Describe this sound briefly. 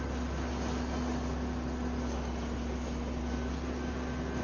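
Steady low engine hum with a deep rumble, as from a motor vehicle running in place.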